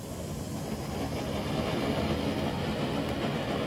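Phantom Fireworks Butterfly fountain firework burning and spraying sparks, a steady rushing noise that swells over the first two seconds as the fountain builds up, then holds.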